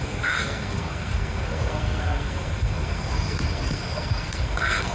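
Pileated woodpecker pecking at a rotting stump: a few sharp, scattered taps in the second half. A bird gives two short harsh calls, about half a second in and again near the end.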